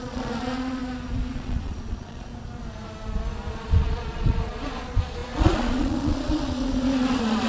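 Armattan CNC 258 quadcopter's four motors and propellers buzzing in flight, the pitch rising about five and a half seconds in and sliding down near the end as the throttle changes. A few short low thumps sound under it.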